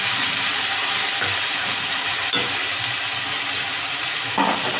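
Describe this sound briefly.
Cut green beans and potato pieces sizzling steadily in oil in a steel kadai. A metal spatula clinks and scrapes against the pan as they are stirred.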